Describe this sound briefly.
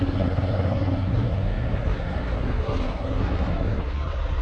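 Honda Africa Twin's parallel-twin engine running under way on a dirt road, heard from the rider's seat, its pitch rising and falling with the throttle.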